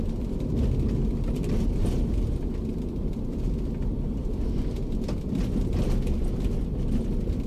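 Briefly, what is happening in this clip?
Daihatsu Terios driving, heard from inside the cabin: a steady rumble of engine and tyres on the road.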